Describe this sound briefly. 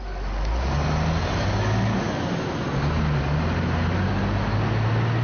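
Loud street traffic noise: a motor vehicle running close by, with a deep hum that shifts pitch a few times.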